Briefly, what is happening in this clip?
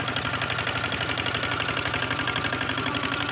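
Single-cylinder diesel engine of a Kubota ZT155 walking tractor chugging steadily with a rapid, even beat as it hauls a loaded trailer through mud.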